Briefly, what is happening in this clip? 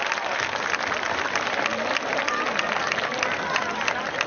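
Audience applauding, with shouts and cheering voices over the clapping.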